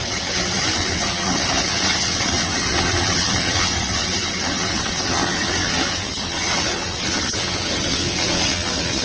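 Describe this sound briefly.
Pulsed fiber laser cleaner stripping paint from a metal bar: a loud, steady hiss, strongest in the treble, over a low mechanical hum.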